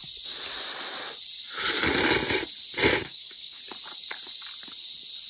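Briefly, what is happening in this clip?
Noodles slurped from chopsticks.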